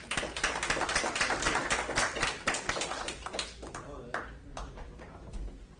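A room of people applauding: dense clapping that starts at once, thins out about three and a half seconds in and dies away near the end.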